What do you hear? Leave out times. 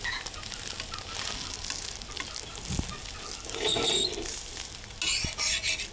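Bread omelette sizzling in a flat iron pan (tawa).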